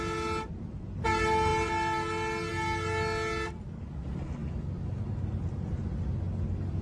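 Bus horn sounding a short blast and then a longer one of about two and a half seconds, several steady tones at once. After the horn stops, only the low, steady noise of the moving bus's engine and road is left.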